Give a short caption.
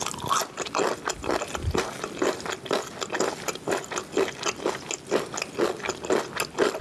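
Chewing and biting on cheese-dipped grilled pork back ribs: a dense, continuous run of quick clicks and crunches as the meat is gnawed off the bone.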